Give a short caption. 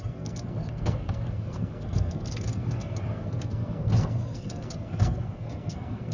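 Funicular car running along its rail track: a steady low rumble with irregular sharp clacks from the wheels and track.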